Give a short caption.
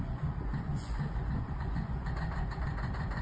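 Semi-truck's big diesel engine running loudly through tall straight exhaust stacks, blowing black smoke. It keeps a steady, deep, uneven drone.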